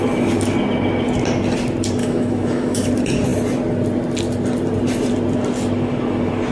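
Metal knife and fork clicking and scraping on a glass plate while cutting and picking up food, with two sharper clinks, about a second and a half and three seconds in, the second the loudest. A steady low hum runs underneath.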